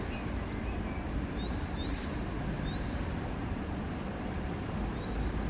via Santa Maria, Parabiago (Milan), zona industriale
Zona industriale, ditta Plastigreen
Nerviano Milan, Italy, 27 May